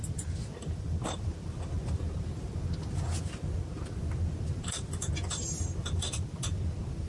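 Scattered small metallic clicks and ticks as a thin metal tool is worked into the stand bracket on an aluminium monitor back, over a steady low hum.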